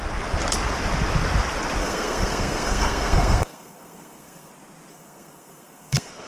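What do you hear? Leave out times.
Wind buffeting the microphone, with a few distant shotgun shots.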